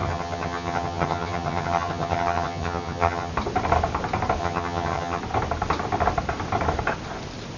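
Stick (immersion) blender running in a bowl of soap batter, a rapid churning patter over a steady motor tone. It is blending the batter toward a thick trace. It stops about six and a half seconds in.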